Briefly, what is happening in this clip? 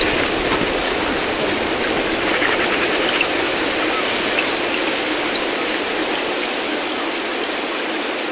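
Running water: a steady watery hiss with scattered small patters, slowly fading.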